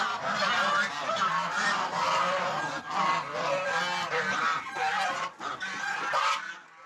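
A flock of white domestic geese honking, many loud overlapping calls that die down near the end.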